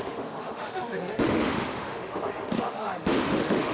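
Wolff Silver Salute firework shots going off: two sharp bangs about two seconds apart, each trailing off in about a second of crackle and echo.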